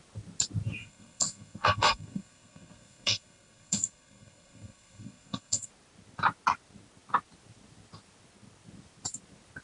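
Sparse, irregular clicks of a computer mouse, about a dozen, the loudest a quick pair about one and a half seconds in, over near silence.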